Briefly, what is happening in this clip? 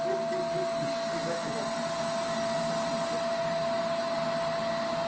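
Canister vacuum cleaner running steadily with a constant whine.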